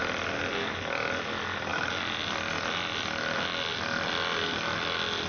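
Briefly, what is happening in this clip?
Handheld percussion massage gun running, its motor and hammering head making a steady buzz against the leg. The buzz swells and wavers in loudness as the head is pressed into and moved around the knee.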